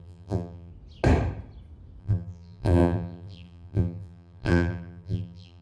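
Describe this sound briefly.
Wood being chopped.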